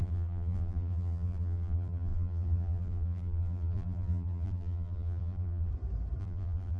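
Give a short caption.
Mercedes-Benz car driving, its engine and road noise a low rumble heard inside the cabin, swelling and easing a few times.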